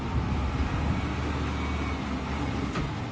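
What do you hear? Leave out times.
Wheel loader's diesel engine running under load as it drives and pushes rubbish with its bucket, its low rumble swelling and easing in long stretches.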